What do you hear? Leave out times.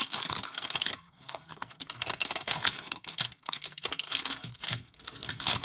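Plastic shrink wrap being picked at and peeled off a metal Poké Ball tin.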